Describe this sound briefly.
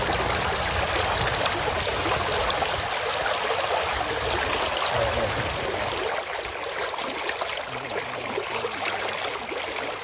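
Shallow creek water running and babbling steadily over stones in a riffle.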